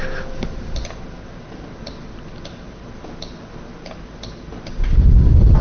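Computer mouse clicking: single faint clicks about half a second to a second apart. A louder low rumble comes in about four and a half seconds in.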